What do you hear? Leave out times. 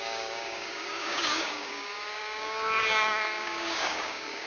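Hand tools prying and scraping at the potted casing of a motorbike ignition coil held in a steel bench vise, with several knocks and wavering squeals that rise and fall.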